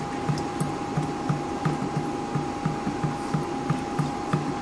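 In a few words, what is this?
water drip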